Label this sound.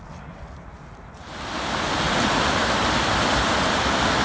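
river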